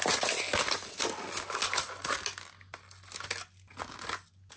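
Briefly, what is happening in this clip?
Toy packaging being torn open and crinkled by hand. A few short rustles come first.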